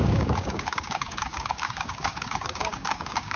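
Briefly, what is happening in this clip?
Shod hooves of several cob horses clip-clopping on the road at a trot as they pull light carts, a dense, overlapping patter of strikes.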